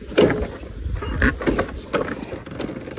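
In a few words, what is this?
motorcycle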